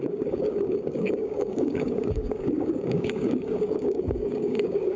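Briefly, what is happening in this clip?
Muffled underwater sound picked up by a camera below the surface: a steady low rumble with faint clicks and crackles scattered through it.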